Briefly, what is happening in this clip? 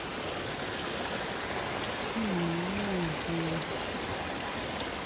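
Muddy, rain-swollen runoff rushing along a shallow field channel: a steady hiss and gurgle of flowing water.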